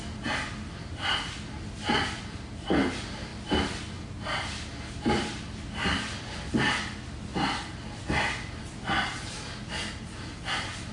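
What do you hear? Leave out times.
A man breathing hard in short, sharp exhalations as he twists through bodyweight Russian twists.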